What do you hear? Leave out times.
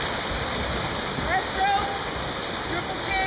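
Water splashing and churning as water polo players swim across a pool, a steady wash of noise. Short faint calls of voices come through it now and then.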